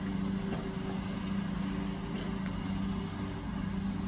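An engine running steadily at low speed: a constant low hum with a steady tone.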